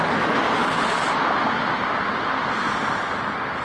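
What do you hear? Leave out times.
A road vehicle passing by.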